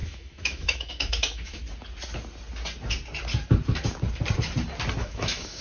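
A hand rubbing and patting a dog's thick fur, with close rustling and quick clicking handling noises, then a run of lower, faster pulses in the middle.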